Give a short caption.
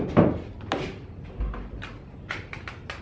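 Clicks, knocks and a few dull thumps of a Chevrolet Equinox's door being opened and handled.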